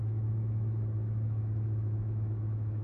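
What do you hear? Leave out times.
Heavy diesel truck engine running steadily.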